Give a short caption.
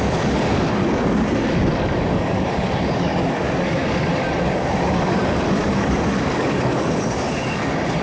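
Tank cars of a freight ethanol train rolling past close by: a steady loud rumble and clatter of steel wheels on rail, with a few brief high-pitched wheel squeals.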